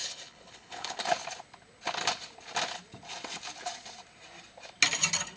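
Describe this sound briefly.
Irregular clicks, taps and short scraping and rustling sounds of containers and materials being handled while a cement or plaster mix is prepared.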